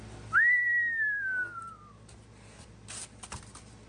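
A person whistles one long note about half a second in, jumping up and then sliding slowly down in pitch: an impressed whistle at the sight of the unboxed brake calipers. After it come a few light rustles and clicks of paper packing being pulled off.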